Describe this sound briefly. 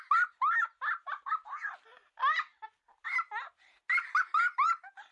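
A baby laughing in quick runs of short, high-pitched giggles.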